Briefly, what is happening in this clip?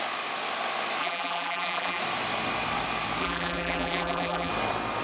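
Air-conditioning condenser unit running, its compressor and condenser fan giving a steady rush of air with a steady hum.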